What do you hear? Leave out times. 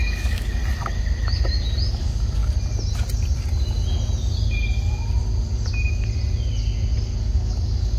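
Forest ambience.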